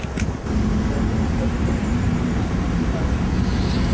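Steady low rumble of outdoor background noise with a faint steady hum through the middle.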